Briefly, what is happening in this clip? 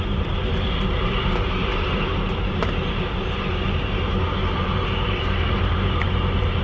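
Steady low drone of ship engines from a passing container ship and its tug, with a fainter steady hum above it.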